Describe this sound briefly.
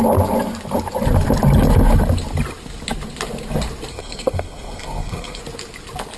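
Muffled water noise and knocking picked up by an underwater camera.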